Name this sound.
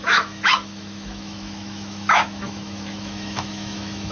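dog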